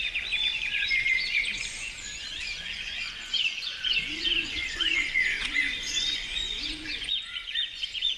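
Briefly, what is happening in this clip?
A chorus of small birds chirping: many quick, high, overlapping chirps.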